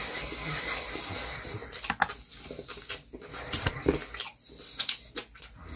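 Close-up chewing and mouth sounds of a person eating sushi, wet and irregular, with scattered soft clicks.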